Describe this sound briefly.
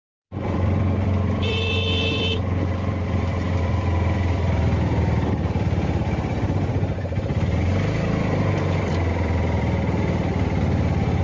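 Small engine of a three-wheeled auto-rickshaw running under way, heard from inside the cab, its pitch shifting as the speed changes.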